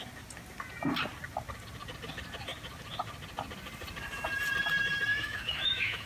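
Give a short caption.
Puppies suckling from their mother: faint, irregular wet smacking and clicking.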